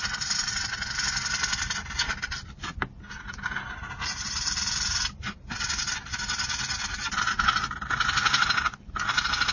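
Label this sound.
marker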